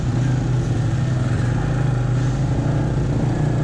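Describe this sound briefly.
ATV engine running steadily at a low, even pitch, heard from on board while riding a dirt trail.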